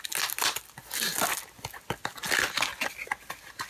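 Plastic shrink-wrap crinkling and tearing as it is peeled off a cardboard football-card box, and the box's flap opened. The sound is a run of uneven crackles, loudest about two and a half seconds in.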